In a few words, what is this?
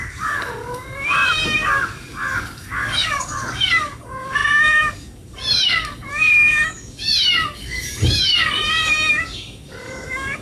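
kitten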